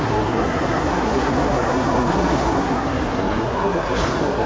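A New York City subway train of R32 cars running on the elevated track, a steady rumble and rattle of wheels on rail. About four seconds in there is a brief high-pitched whine.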